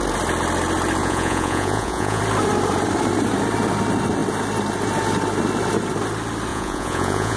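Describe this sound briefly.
Kubota L225 tractor's three-cylinder diesel engine running steadily at idle.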